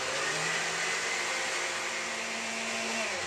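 Countertop blender running at full speed, churning a thick mix of oatmeal, banana, bran flakes and water. About two and a half seconds in it is switched off and its motor whine falls away as it spins down.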